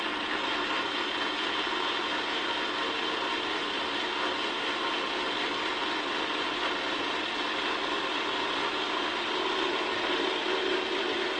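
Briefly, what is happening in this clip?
Sun personal nutri blender's motor running steadily at full speed, its blade whirring chopped fruit and milk into a thick shake.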